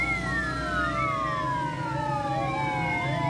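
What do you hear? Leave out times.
Several sirens of a passing convoy of police and emergency vehicles wailing out of step with one another, each a quick rise and a long fall in pitch. Vehicle engines rumble steadily underneath.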